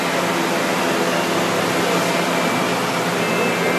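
Steady hiss with a low hum: the background noise of a large indoor arena, like its ventilation running. No hoofbeats or other distinct sounds stand out.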